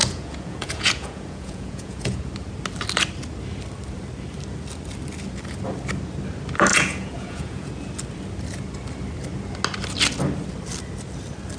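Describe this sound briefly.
Slime being handled by hand, stretched, pressed and pulled apart, with scattered sticky pops and crackles.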